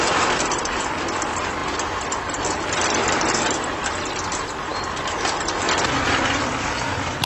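Miniature homemade concrete mixer's small electric motor turning its tin-can drum of wet cement, a dense, steady rattle. It cuts off with a sharp click near the end.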